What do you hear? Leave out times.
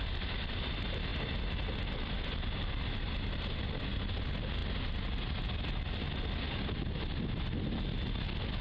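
A Class 66 diesel freight locomotive, with its two-stroke EMD V12, passing close by at the head of a train of hopper wagons.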